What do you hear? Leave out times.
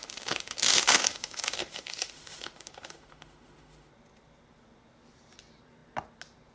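Packaging of a trading-card box being opened by hand.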